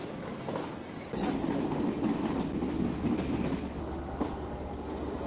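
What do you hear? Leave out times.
Commuter train running on the rails, its wheels clicking over the rail joints.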